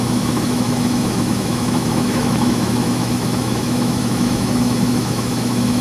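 Steady low electrical-sounding hum with an even hiss underneath, unchanging throughout, with no distinct handling sounds standing out.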